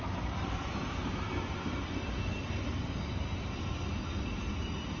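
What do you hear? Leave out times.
Metra commuter train's stainless-steel bilevel passenger cars rolling past.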